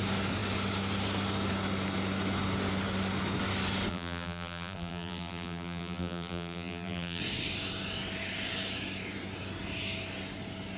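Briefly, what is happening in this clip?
Steady engine drone with a low hum and a higher whine as a Boeing 777 airliner is towed across the ground.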